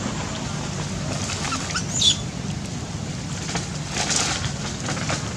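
Outdoor ambience around a troop of long-tailed macaques: one short, high squeal that falls in pitch about two seconds in, a rougher, noisier burst a little past four seconds, and brief high calls near the end, over steady low background noise.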